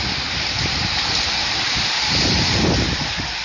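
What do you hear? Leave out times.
A bunch of racing bicycles passing close by: a dense hiss and whir of tyres and drivetrains over a low, buffeting rumble.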